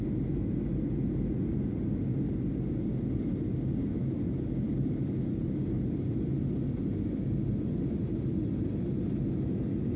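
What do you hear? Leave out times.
Jet airliner cabin noise in flight: a steady low rumble of engines and rushing air, with a faint thin whine above it.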